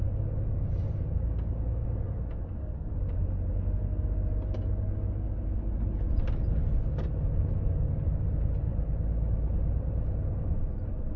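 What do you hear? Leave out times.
Volvo FH truck's diesel engine and road noise heard from inside the cab.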